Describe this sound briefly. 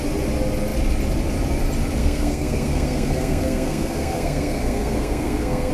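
Scania K320UA bus's diesel engine pulling under load.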